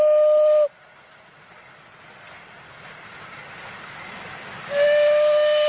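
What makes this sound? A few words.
steam whistle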